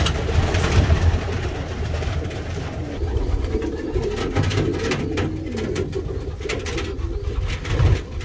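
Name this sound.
pigeon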